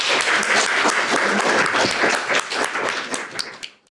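Small audience applauding with many irregular hand claps, dying away near the end.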